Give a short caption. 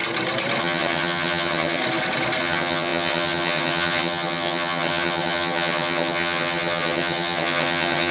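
A 1970s Singer Fashion Mate 360 electric sewing machine, freshly serviced, starting up at once and sewing at a steady fast speed. A motor hum with a rapid, even needle clatter.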